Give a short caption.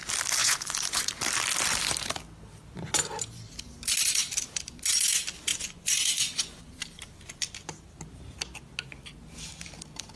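Paper wrapper of a soap bar being crinkled and torn off.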